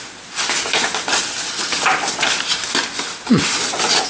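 Paper rustling as an accordion-folded strip of old postcards is opened out by hand. About three and a half seconds in, a brief low sound falls in pitch.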